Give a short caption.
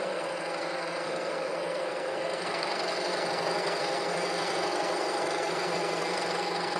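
Bridgeport vertical milling machine running.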